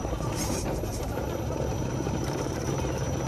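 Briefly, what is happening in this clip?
Axial SCX10 II rock crawler's brushed 35-turn motor and geartrain running at low speed as the truck crawls over rock, a steady low hum.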